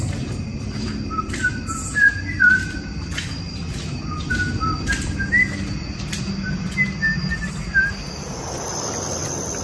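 A run of short whistled chirps at shifting pitches, some gliding up, sounding over a low rumble with scattered clicks. About eight and a half seconds in, the chirps stop and a steady high insect trill takes over.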